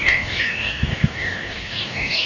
Limeira, Portugal - Walking along "Canada das Chicharras"